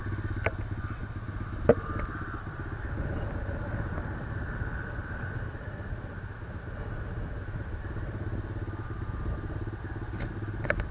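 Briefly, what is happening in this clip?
Small dirt bike engine idling steadily: a low, even hum with no revving.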